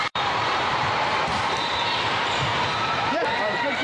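Volleyball hall din: crowd chatter and players' voices over the thuds of volleyballs being hit and bouncing. The sound drops out for an instant just after the start, and several voices call out together near the end.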